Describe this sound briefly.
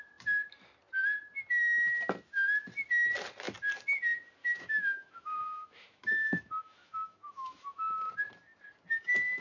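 A person whistling a wandering tune of held notes and slides, under scattered knocks and clicks of objects being handled and a stretch of paper rustling.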